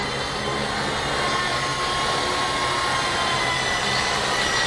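Wltoys V912 fixed-pitch radio-controlled helicopter in flight: the steady high whine of its brushless main-rotor motor and spinning rotor. The pitch dips slightly midway and the whine grows a little louder toward the end.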